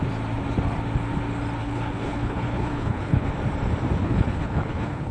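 Steady road and engine noise of a moving van, with a low engine hum that stops a little past halfway; the noise fades near the end.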